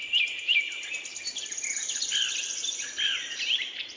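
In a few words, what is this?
bird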